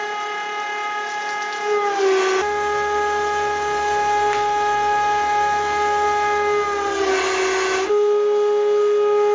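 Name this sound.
hydraulic press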